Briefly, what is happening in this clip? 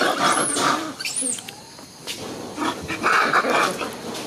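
Macaques calling.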